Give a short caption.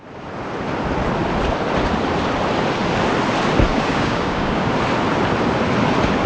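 Whitewater rushing and churning through a creek rapid, heard from a kayak running it, with splashing and irregular low thumps on the microphone.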